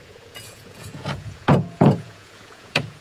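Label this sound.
cooking utensils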